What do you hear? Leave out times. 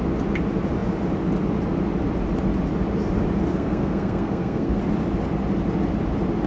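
Airbus A320 cabin noise while taxiing: the jet engines running at idle and the rumble of the landing gear rolling over the taxiway, heard from inside the cabin. The noise is steady.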